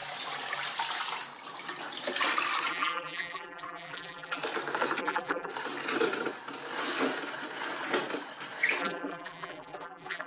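Spin mop head sloshing in water in the clean-water compartment of its bucket, then spun in the pedal-driven wringer basket, with water splashing and spattering off it.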